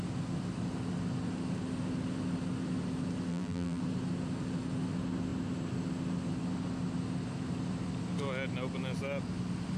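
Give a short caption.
John Deere excavator's diesel engine and hydraulics running under load while digging.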